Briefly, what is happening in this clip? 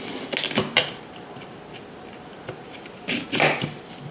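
Kitchen knife cutting through an apple and knocking against the plate beneath: several sharp clicks.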